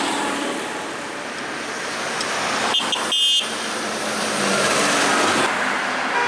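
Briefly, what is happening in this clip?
Tractors driving past one after another, diesel engines running with tyre noise on the road.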